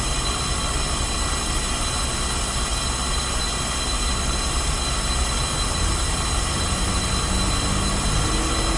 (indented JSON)
{
  "title": "Austin, Brazos Street, Gas pipe",
  "date": "2011-11-11 19:06:00",
  "description": "USA, Texas, Austin, Gas, Pipe, Binaural",
  "latitude": "30.27",
  "longitude": "-97.74",
  "altitude": "163",
  "timezone": "America/Chicago"
}